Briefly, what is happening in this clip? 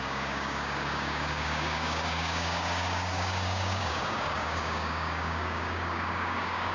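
Jet engines of a Boeing 787-8 airliner on final approach.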